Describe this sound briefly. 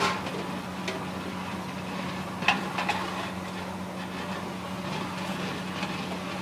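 Long metal ladle stirring in a large aluminium cooking pot of gravy.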